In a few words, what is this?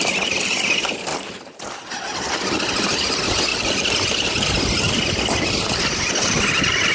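RC truck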